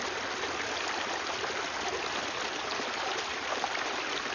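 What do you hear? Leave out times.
Shallow rocky stream babbling and splashing over small stones and ledges, a steady rush of running water.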